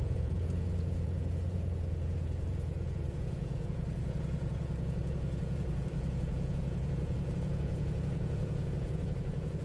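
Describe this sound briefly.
Steady low drone of a semi-truck's diesel engine and road noise at highway speed, heard inside the cab.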